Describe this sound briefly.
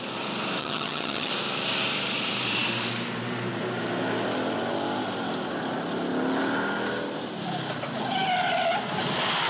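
Police motorcycle engine running at speed with rising and falling pitch.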